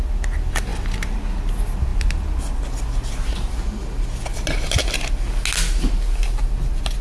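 Plastic back cover of a ZTE keypad phone being handled and pressed back onto the body: light scrapes and small clicks, with the loudest snap about five and a half seconds in as the cover clips into place.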